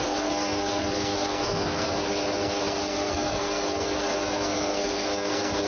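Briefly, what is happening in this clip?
Submersible aquarium pump running steadily: a constant hum over an even rush of moving water.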